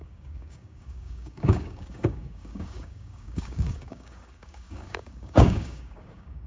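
A few dull thuds and knocks from the Lamborghini Urus SUV's doors being handled, the loudest about five seconds in, over a steady low hum.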